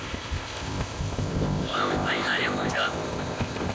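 Wind buffeting the microphone at an open car window as a steady low rumble that grows louder about halfway through. A voice is heard briefly in the middle.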